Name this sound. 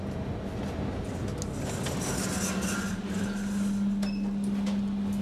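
motor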